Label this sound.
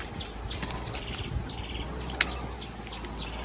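campfire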